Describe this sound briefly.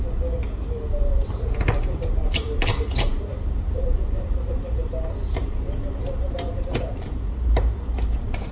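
Irregular light clicks and taps of small hand tools working on a smartphone during disassembly, over a steady low hum.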